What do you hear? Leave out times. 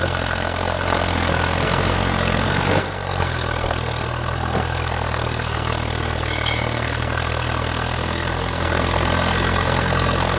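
Recorded diesel tractor engine sound running steadily at idle, dubbed over the toy tractors.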